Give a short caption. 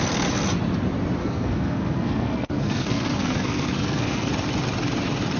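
Industrial sewing machines stitching filter-bag fabric: a steady, loud machine hum with repeated short bursts of higher whirring as the machines run in spurts.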